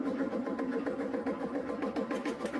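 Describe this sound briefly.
Hydraulic press running with a steady, loud pump hum as the ram pushes a perforated plate down into a steel cylinder. Later a crackling, hissing noise joins as the contents are squeezed and liquid is forced out around the ram.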